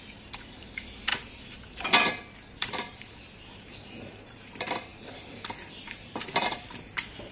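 Wooden masher pounding boiled mutton in a metal pot, giving irregular knocks and clicks of wood against the pot as the meat is mashed into shreds.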